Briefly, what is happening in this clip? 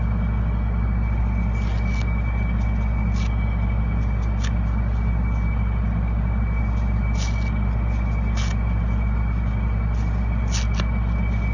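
Soap-soaked kitchen sponges, yellow foam with green scouring pad, squeezed and crumpled by hand: scattered short wet crackles and squishes at irregular moments. Under them runs a steady low hum, the loudest thing throughout, with a faint steady high whine.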